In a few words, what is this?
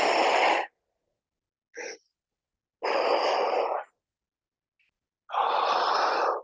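breathing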